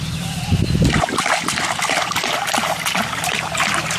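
A hooked fish thrashing at the water's surface as it is pulled in on a fishing pole: a rapid, irregular run of splashes that starts about a second in.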